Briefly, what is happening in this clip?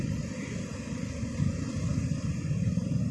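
A KRL Commuter Line electric train's last cars run past over the level crossing.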